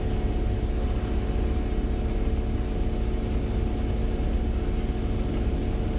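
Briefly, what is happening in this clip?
Scania single-deck bus under way, heard from inside the passenger saloon.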